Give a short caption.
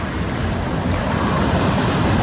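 Ocean surf washing and foaming around the feet in the shallows, with wind buffeting the microphone as a low rumble.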